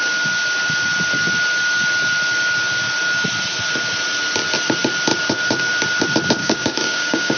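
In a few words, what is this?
hammer on anvil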